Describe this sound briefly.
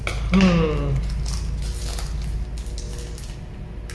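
Foil wrapper of a Magic: The Gathering booster pack crinkling and crackling as it is cut open with scissors and handled.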